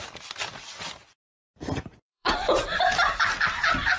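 A person laughing in quick, repeated bursts. It starts loudly about two and a half seconds in, after a short quiet gap.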